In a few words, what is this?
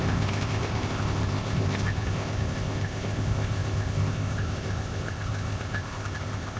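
combine harvester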